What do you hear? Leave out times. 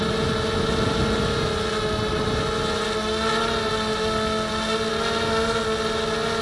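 Blade 200QX quadcopter's motors and propellers giving a steady multi-pitched whine in flight, recorded by the camera mounted on the craft right beside the props, over a rough low rush of noise.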